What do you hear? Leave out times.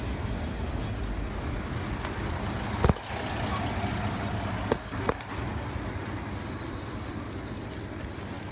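A two-car JR KiHa 40 diesel railcar train approaching and running alongside the platform.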